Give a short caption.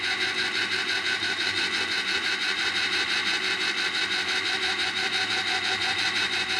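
Kenwood electric tin opener running, its motor whining steadily as it turns the tin and cuts around the lid.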